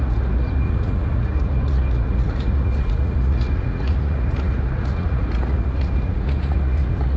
In the vicinity of the railway crossing, The train passes by, Binaural recordings, Sony PCM D100+ Soundman OKM II
Miaoli County, Houlong Township, 舊後汶公路118-2號, 19 September 2017, ~16:00